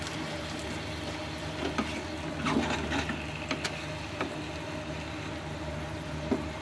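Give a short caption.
Daikon and pork frying in a pan, sizzling loudly as the seasoning sauce is poured in.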